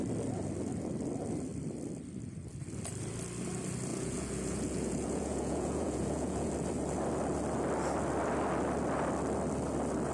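Motorcycle engine running while riding along a street, with road and wind rush; it eases off briefly about one and a half seconds in, then picks up and grows fuller toward the end.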